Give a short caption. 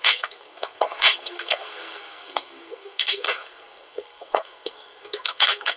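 Irregular clicks and knocks of small plastic and metal parts being handled as an impact driver's motor, trigger switch and gear housing are lifted out of its plastic housing half, with a few brief rubbing scrapes.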